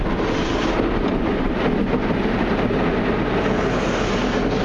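Ryko SoftGloss XS 2.0 automatic car wash brushes scrubbing the car under soapy water spray, heard from inside the car's cabin as a steady, loud wash of noise.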